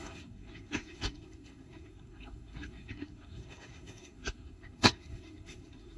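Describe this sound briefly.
Mostly near silence, broken by faint scattered clicks and rustles of hands handling a Chicco stroller's frame and plastic parts.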